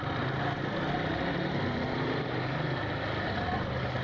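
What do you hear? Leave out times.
Yamaha Factor 150 motorcycle under way, its single-cylinder four-stroke engine running steadily with the pitch shifting a little, under constant wind noise on the helmet microphone.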